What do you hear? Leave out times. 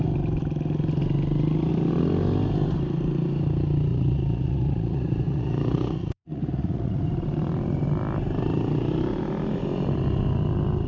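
Small-bore motorcycle engines running and revving, their pitch rising and falling.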